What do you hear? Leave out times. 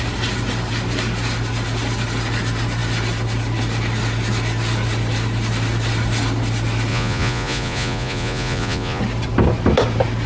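Wood lathe turning a walnut piece.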